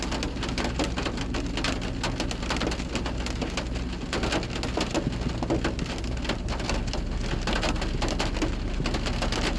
Soundscapes > Indoors
RAINGlas-Samsung Galaxy Smartphone, CU On Car Roof Nicholas Judy TDC
Raining on a car roof.
car, Phone-recording, rain, roof